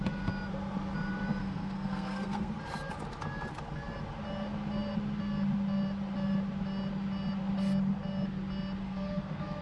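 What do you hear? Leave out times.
Inside a glider cockpit, a steady rush of airflow over the canopy.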